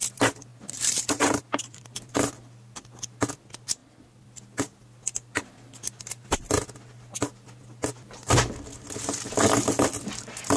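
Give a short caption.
Metal coins clinking against one another and dropping onto a cloth-covered table as a heap of magnet-attracted coins is picked up in clumps and pulled apart by hand.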